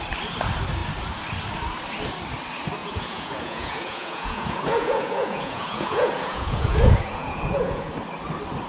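A pack of 1/10-scale electric RC stadium trucks and truggies racing on a dirt track just after the start: a steady mix of electric motor whine and tyre noise. Several short, louder calls stand out over it in the second half.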